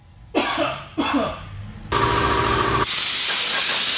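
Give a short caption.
Compressed-air blow gun blasting dirt out of a truck cab.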